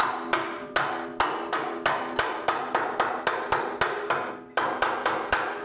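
Rubber mallet striking a tubular steel upper control arm to drive it down over its frame studs, in a steady run of about three hits a second. A faint low ring from the steel hangs between the blows.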